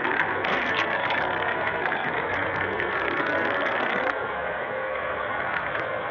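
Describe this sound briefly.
IMT tractor diesel engine running steadily.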